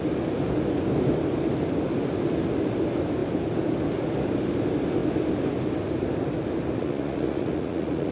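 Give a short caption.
Steady noise of surf and wind on the beach, the wind buffeting the microphone, swelling gently now and then.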